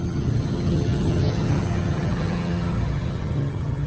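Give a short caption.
Diesel coach bus passing close by.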